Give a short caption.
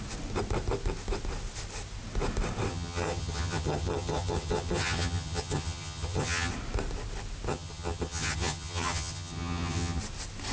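Steel G-pen dip nib scratching across drawing paper in many quick, short strokes as a line drawing is inked.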